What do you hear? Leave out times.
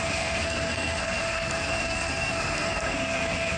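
Steady mechanical hum and whirr with a faint constant high whine, unchanging throughout.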